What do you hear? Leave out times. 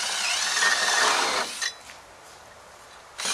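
Power drill with a 3/8-inch bit boring through a wooden swing-set beam, run in three bursts with short pauses between.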